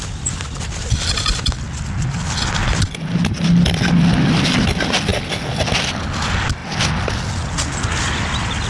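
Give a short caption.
A Nomad RootSlayer digging shovel stabbing into turf and soil to cut a plug over a detected target: a series of sharp strikes, each with a short scrape. The camera microphone is mounted on the shovel, so each strike is close and loud.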